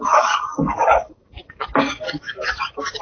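Wooden spoon stirring and scraping in a skillet of cheese sauce and macaroni, heard as a run of short, light clicks and scrapes. A brief, vague voice-like sound comes about half a second to a second in.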